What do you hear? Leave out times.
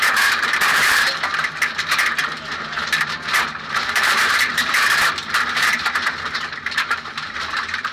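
Suzuki Swift 1600 N2 rally car's four-cylinder engine running hard at speed on a gravel stage, heard inside the stripped cabin, its loudness rising and falling with throttle and gear changes. Gravel and tyre noise from the dirt road and steady rattling of the cabin fittings run throughout.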